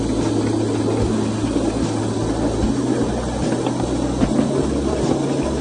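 5-inch gauge live-steam tank locomotive running along the track, heard from right behind it: a steady, loud mechanical rumble of wheels on rail and the engine working.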